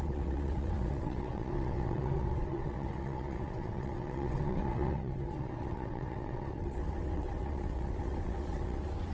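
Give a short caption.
GolAZ-AKA-5225 articulated city bus heard from inside while riding: steady engine hum and road noise.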